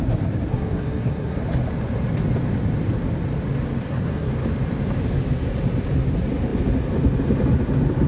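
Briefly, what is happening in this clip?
Automatic tunnel car wash heard from inside the car's cabin: water jets spraying and wash brushes scrubbing over the windshield and body, a loud steady rumble with a hiss of spray.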